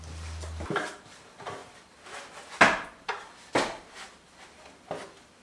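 Wooden planks being knocked and set against a wooden barn wall: a run of sharp, hollow wooden knocks about every half second or so, the loudest about two and a half seconds in. A low steady hum stops about half a second in.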